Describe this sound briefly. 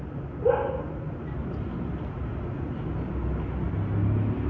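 A dog barking.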